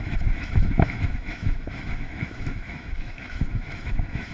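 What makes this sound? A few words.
footsteps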